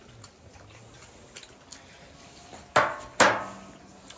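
Two sharp knocks about half a second apart near the end, each ringing briefly, after a few light clicks of chopsticks and tableware.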